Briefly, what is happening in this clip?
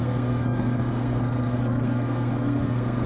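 Steady electrical mains hum.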